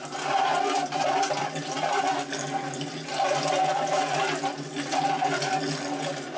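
Cold tap water running and splashing onto boiled macaroni in a metal colander and into a stainless steel sink, as the pasta is rinsed so it won't stick together.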